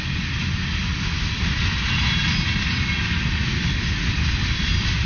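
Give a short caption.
Freight train of coal hopper cars rolling past on the rails, a steady low rumble that grows louder.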